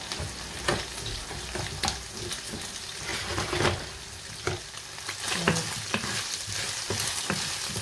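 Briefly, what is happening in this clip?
Raw rice frying in hot oil in a pan, sizzling steadily, with frequent scrapes and taps as it is stirred. The rice is being fried on its own as a first step.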